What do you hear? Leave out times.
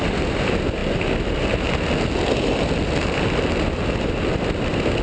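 Airflow rushing over the microphone as a parachute canopy glides down to land, a loud steady rush.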